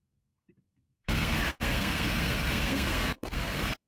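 A weird, loud static-like hiss from a newly joined participant's open microphone coming through a video call. It cuts in about a second in, drops out twice for a moment, and stops suddenly at the end.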